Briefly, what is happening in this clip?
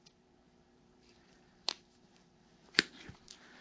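Hand crimping tool squeezing a swage sleeve onto a loop of steel wire rope: several sharp clicks and clacks from the tool and cable.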